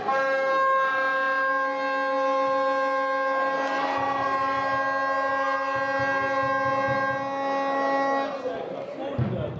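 A horn blown in the crowd, held on one steady note for about eight seconds and breaking off suddenly, with spectators' voices beneath it.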